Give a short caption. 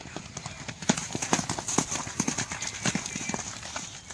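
Hoofbeats of two young horses cantering and galloping across a wet, muddy pasture.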